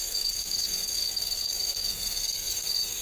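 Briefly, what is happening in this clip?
Chorus of crickets and other insects.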